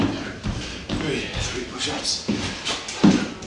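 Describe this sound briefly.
Rapid taps and clicks on a hardwood floor, with a few louder thumps, from a person doing jumping jacks and floor exercises while a dog walks across the floor.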